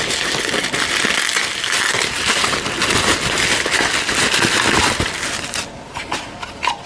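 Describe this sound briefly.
Crinkling and rustling of plastic wrapping and crumpled newspaper packing as loose plastic toy parts are dug out of a box, with sharp crackles and small knocks.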